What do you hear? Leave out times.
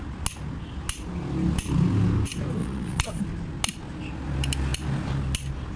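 Small metal diesel injection pump part clicking and clinking against the steel anvil of a bench vise.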